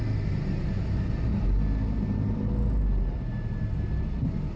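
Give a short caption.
Low, steady rumble of a car's engine and road noise heard from inside the cabin while driving slowly in city traffic, with a few brief knocks.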